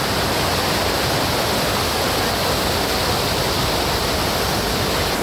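Fast mountain stream rushing over boulders in white-water cascades, a steady, loud wash of water noise. The higher hiss drops a little near the end.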